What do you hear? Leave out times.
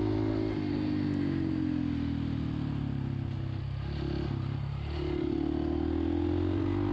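Dirt bike engine heard from the rider's seat while riding. The revs climb and drop back several times as the throttle is worked through the gears.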